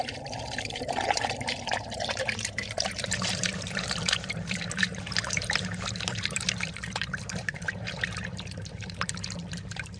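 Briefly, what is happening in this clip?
Backed-up sewage draining freely down a cleared sewer pipe: a steady trickling, splashing flow of water pouring away, with a low steady hum underneath.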